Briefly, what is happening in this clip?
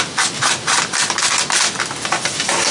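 A foam ink blending tool swiped in quick, even strokes against the edges of a sheet of paper to ink them.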